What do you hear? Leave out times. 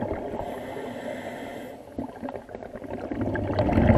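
Scuba diver breathing through a regulator underwater.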